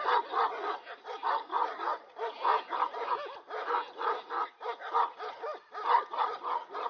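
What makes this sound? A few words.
dog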